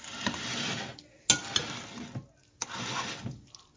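Metal spoon stirring baked beans in sauce in a glass bowl, in three strokes, with a sharp clink of the spoon against the glass about one and a half seconds in.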